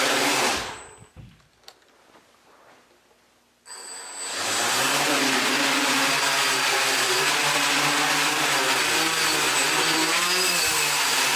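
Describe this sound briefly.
H-frame quadcopter's four DT700 brushless motors and propellers whirring in hover, the pitch wavering up and down as the throttle is worked.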